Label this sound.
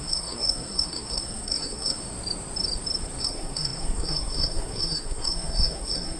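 cricket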